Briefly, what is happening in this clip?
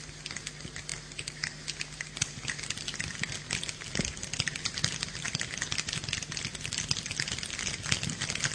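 A large choir imitating rain with their hands: a dense patter of many tiny clicks that grows steadily louder and fuller, like a light shower building into heavy rain.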